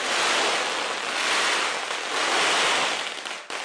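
Strings of Chinese firecrackers going off in a dense, continuous rapid crackle, swelling and easing in waves and dipping briefly near the end.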